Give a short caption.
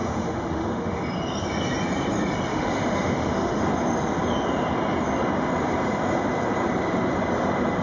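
ICE high-speed train rolling slowly through the station.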